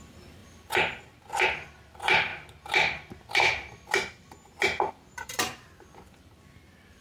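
Serrated kitchen knife dicing a raw potato on a wooden chopping board: about ten sharp chops, roughly two a second, that stop about three quarters of the way through.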